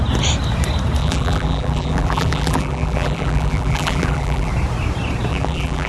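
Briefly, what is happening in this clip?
Wheeled hand truck loaded with a heavy pot of soil rolling over wood-chip mulch and dirt: a steady low rumble with small scattered clicks and crunches.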